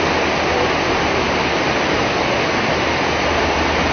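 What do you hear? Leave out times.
Steady rain falling, an even, unbroken hiss with no thunder.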